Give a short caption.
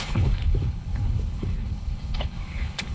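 Wind rumbling on the microphone over a fishing kayak.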